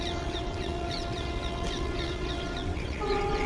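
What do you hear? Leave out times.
Distant electric locomotive horn sounding long steady blasts.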